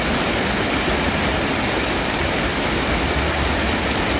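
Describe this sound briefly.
A creek flowing steadily over a rocky bed, an even rush of water.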